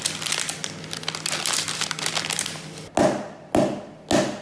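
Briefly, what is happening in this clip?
Light scattered clicks.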